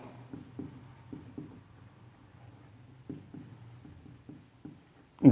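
Marker pen writing on a whiteboard: a run of faint, irregular short strokes and scratches. A man's voice comes back in near the end.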